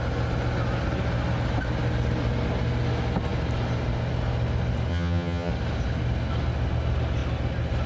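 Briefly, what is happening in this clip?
Passenger train coaches rolling slowly past on curved track, over a loud, steady low mechanical hum.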